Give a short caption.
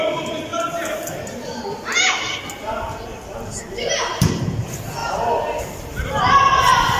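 Shouting voices echoing around a large indoor sports hall during a youth football match, with several dull thuds of the ball being kicked.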